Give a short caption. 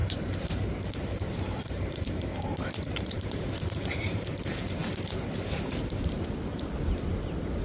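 Small wood fire of sticks crackling.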